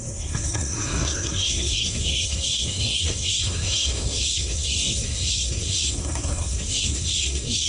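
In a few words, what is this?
animal call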